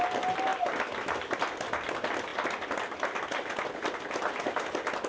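Audience applauding: dense, steady clapping from a small crowd.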